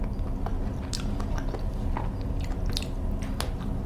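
A person chewing a mouthful of baked mooncake, with scattered small, soft clicks of the mouth and teeth.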